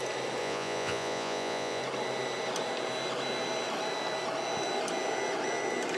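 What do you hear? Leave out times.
Anet 3D printer running as its print head moves over the bed: a steady mechanical hum with a high whine from the motors and fans, and a few faint clicks.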